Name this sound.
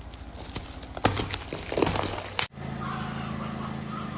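car tyre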